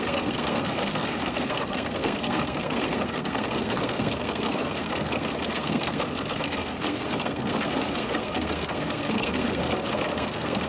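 Rain hitting a vehicle's windshield and body: a steady dense hiss of many small drop ticks, with a low steady hum from the vehicle underneath.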